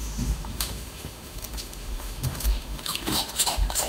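A child chewing and biting into a sandwich: faint wet chewing with small crunchy clicks, getting busier near the end.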